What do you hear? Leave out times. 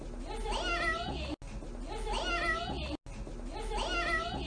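A young boy saying "meow" in imitation of a cat.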